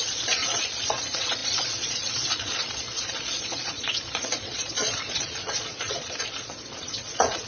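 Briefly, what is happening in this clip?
Batter-coated prawns sizzling steadily as they fry in hot oil in a steel kadai, with a steel spatula scraping and tapping against the pan again and again as the pieces are turned.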